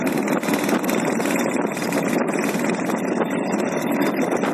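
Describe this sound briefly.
Vintage scooters running steadily while riding, heard from one of the scooters: engine and road noise at an even level.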